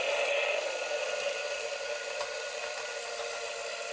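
Haynes clear-plastic model V8 engine kit running on its small electric drive motor: a steady whirring and plastic clatter of the turning crank, pistons, valvetrain and fan. The engine is running for the first time after assembly.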